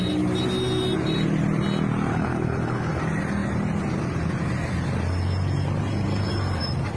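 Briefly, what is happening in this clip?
Road traffic from a moving vehicle: car and motorcycle engines running steadily, with voices mixed in.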